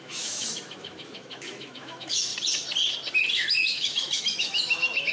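Cucak ijo (greater green leafbird) singing: from about two seconds in, a loud, fast, varied run of high chirps and whistled notes with quick falling sweeps and a long, slowly descending whistle. A brief rush of noise comes about half a second in.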